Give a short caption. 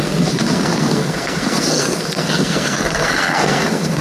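Footsteps crunching on hard snow with a few sharp clicks, over steady wind noise on the microphone.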